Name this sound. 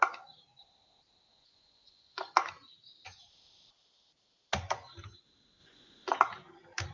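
clicks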